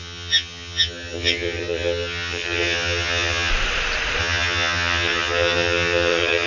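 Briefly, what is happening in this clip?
Animal calls in the evening.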